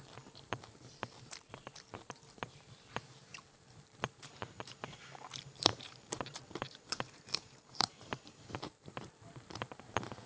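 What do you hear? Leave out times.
Close-miked eating sounds: a person biting and chewing mouthfuls of rice and spicy chicken curry eaten by hand, with many short mouth clicks throughout.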